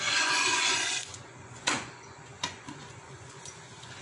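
A steel spoon rubbing oil over a parotta on a hot nonstick tawa for about a second, then two light clicks of the spoon on the pan.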